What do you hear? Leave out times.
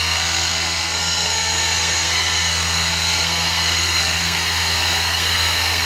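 Handheld machine polisher running steadily with its pad on a boat's painted hull, a motor hum with a high whine during the compounding (cutting) step.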